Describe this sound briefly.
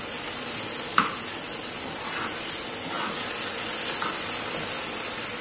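Rice sizzling as it fries in hot oil in a frying pan, stirred with a metal spoon.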